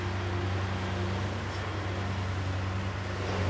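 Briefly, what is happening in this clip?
Heavy diesel engines of a Cat 395 excavator and a Cat 775G haul truck running steadily.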